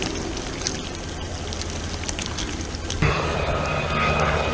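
A motor's low, steady rumble, joined about three seconds in by a louder hum that switches on suddenly.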